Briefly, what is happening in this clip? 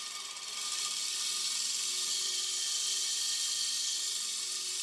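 Small homemade electric motor, the prototype model dynamo run as a motor, spinning fast with a steady high-pitched whir and buzz from its brass shim-stock brushes on the commutator.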